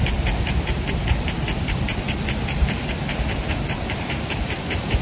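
Pitch sprinkler spraying the turf with a rapid, even ticking, about six ticks a second, over wind rumbling on the microphone.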